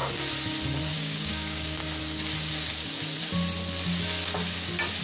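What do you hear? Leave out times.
Strips of spring onion and green and red pepper sizzling in hot oil in a non-stick wok, stirred with a wooden spatula that clicks and scrapes against the pan now and then.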